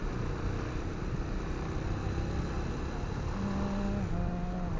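Motorcycle being ridden, heard from the rider's own camera: a steady rush of engine and road noise, with a steady engine note standing out in the second half and dropping slightly about four seconds in.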